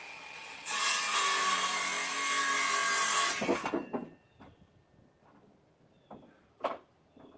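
Handheld circular saw spinning up, then cutting across a 1x4 board for about three seconds before the blade winds down. A few sharp knocks follow as the cut pieces are handled.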